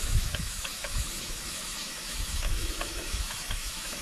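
Steady hiss of compressed air flowing through a differential cylinder leakage tester into an engine cylinder held at top dead center as the regulator pressure is turned up, with a few faint clicks.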